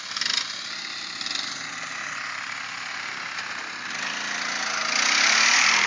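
Several ATV engines running as the four-wheelers ride across the sand toward the microphone, growing much louder from about four and a half seconds in.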